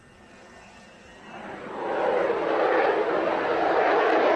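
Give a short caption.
Mitsubishi F-2 fighter's single F110 turbofan jet engine passing low.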